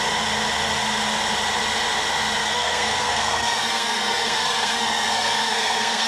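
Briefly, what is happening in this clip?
Quarter-inch drill with a 1/8-inch bit running steadily, drilling pilot holes into the spot welds of car-body sheet metal.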